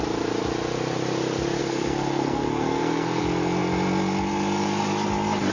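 Quad bike (ATV) engine running as it is ridden, its pitch sagging and rising a little with the throttle.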